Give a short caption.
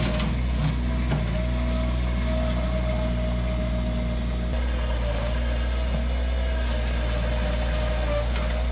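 Bobcat mini track loader's engine running steadily under load, with a steady whine over its hum, as its bucket scrapes up sod and soil.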